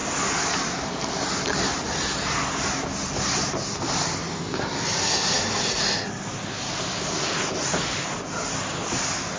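Cloth duster wiping chalk off a chalkboard, in repeated rubbing strokes that swish one after another.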